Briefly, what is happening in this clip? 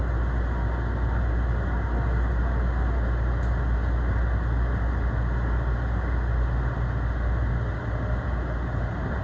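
Steady running noise of a moving commuter train heard from inside the car.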